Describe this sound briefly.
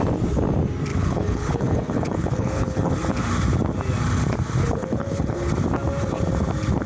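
Motorcycle riding along a dirt track, its engine running under loud wind buffeting on the microphone.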